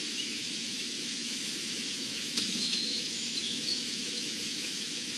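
Steady outdoor background hiss by a pond, with a single sharp click about two and a half seconds in and a few faint, brief high chirps soon after.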